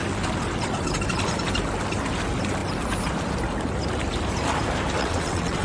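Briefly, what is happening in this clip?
Lake water trickling and lapping steadily, with a bird giving short, high chirps a few times.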